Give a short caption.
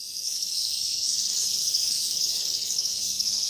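A large colony of mud swallows twittering and chirping all at once at their nests, a dense, high, unbroken chatter.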